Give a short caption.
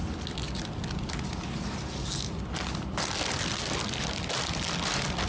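Clear plastic packaging bag crinkling and crackling irregularly as it is handled, in scattered sharp bursts.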